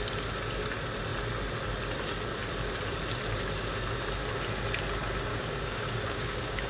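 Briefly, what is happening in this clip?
Donuts deep-frying in hot oil in a pan: a steady bubbling sizzle, with a few brief light clicks as the metal slotted skimmer touches the pan.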